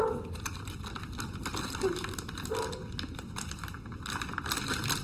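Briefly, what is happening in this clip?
Small clear plastic bag of nuts and bolts crinkling as it is opened and handled, in irregular faint rustles.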